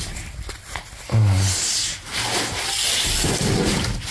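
Large cardboard box being handled and slid along, its cardboard rubbing and scraping, with a single click about a second in and a brief low hum of a voice just after.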